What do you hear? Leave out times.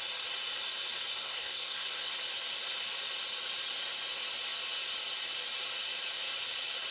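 Brazing torch flame hissing steadily while it heats copper refrigerant line joints on a new hermetic compressor.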